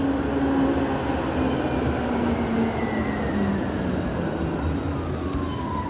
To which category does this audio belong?
Sound effects > Vehicles